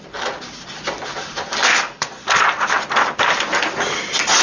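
Sheet of paper rustling and crinkling in irregular bursts as an Extrema Ratio Task C knife blade is dragged against it; the blade catches and snags instead of slicing cleanly, failing a simple paper-cutting test.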